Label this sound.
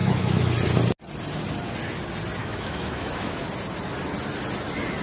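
ambient noise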